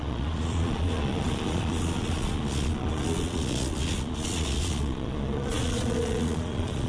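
Hand rubbing back and forth over a small plate, making a run of irregular scratchy rubbing strokes, the loudest a little before the end.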